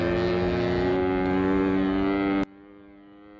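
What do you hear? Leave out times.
Yamaha RX-King two-stroke single-cylinder motorcycle engine running steadily at cruising speed under the rider, loud, its pitch rising slightly.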